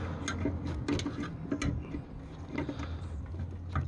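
Flathead screwdriver tip prying at a plastic wiring-connector tab, giving several sharp, irregular ticks and clicks of metal on plastic.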